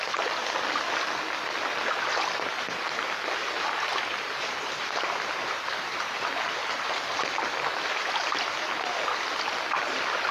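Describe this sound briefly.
Rain falling on shallow floodwater: a steady patter with many scattered sharper drop splashes.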